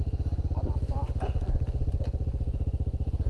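Dirt bike's single-cylinder four-stroke engine idling with an even, rapid pulse, then cutting off abruptly at the very end.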